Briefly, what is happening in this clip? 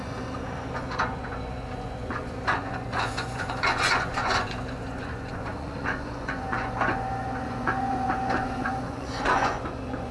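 JCB JS130 tracked excavator's diesel engine running steadily under hydraulic load while digging a trench.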